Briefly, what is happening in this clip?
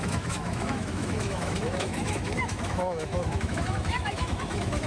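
Many voices of a crowd talking over the steady low rumble of a running engine.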